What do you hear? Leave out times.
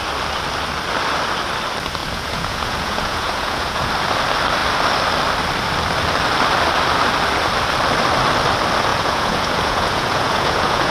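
Heavy rain pouring onto a wet paved road and roadside trees, drops splashing into standing water in a steady hiss.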